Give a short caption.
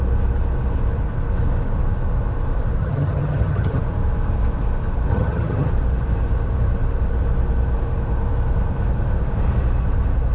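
Volvo semi-truck on the move: a steady diesel engine drone and low road rumble, with an even hum and no change in pace.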